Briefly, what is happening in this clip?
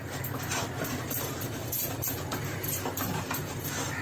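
Hands patting and pressing a soft, cooked coriander and gram-flour mixture flat on a plate.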